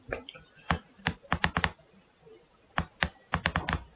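Sharp clicks of computer input in quick, uneven clusters, about a dozen in all, as a font list is scrolled down.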